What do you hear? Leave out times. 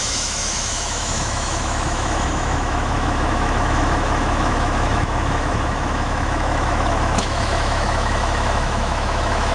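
Caterpillar C12 inline-six turbo diesel of a Sterling semi tractor running at idle.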